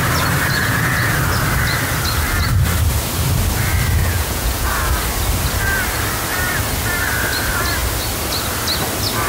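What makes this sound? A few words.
crow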